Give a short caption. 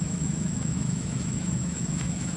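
Steady outdoor background: a low rumble under a constant, thin high-pitched insect drone.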